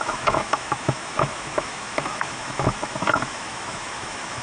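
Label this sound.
smartphone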